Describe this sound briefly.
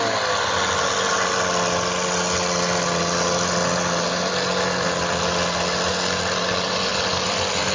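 Mud truck engine revving hard under load as its big tyres churn through the mud bog, with a steady hiss of spraying mud.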